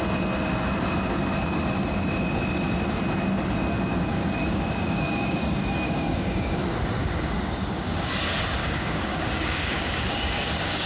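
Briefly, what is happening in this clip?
Airliner jet engines whining during pushback.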